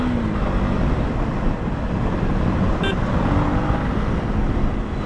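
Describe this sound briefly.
KTM 250 Duke's single-cylinder engine running under way.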